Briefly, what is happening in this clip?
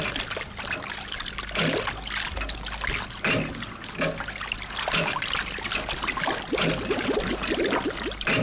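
River water splashing and gurgling in irregular bursts as a diver in standard hard-hat diving dress climbs down into it and his exhaust air bubbles up and breaks at the surface.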